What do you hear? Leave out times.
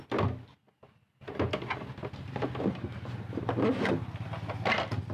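Clicks, knocks and clatter of tools and parts being handled on a repair bench.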